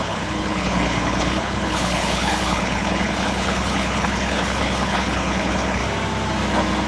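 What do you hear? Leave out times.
Forestry tractor's diesel engine running steadily at working revs, with a steady whine.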